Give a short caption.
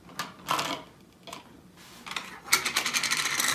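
Plastic toy pieces knocking on a wooden tabletop: a few separate knocks.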